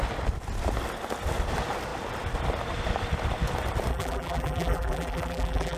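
Wind rushing and buffeting the microphone, a continuous rough noise heaviest at the low end.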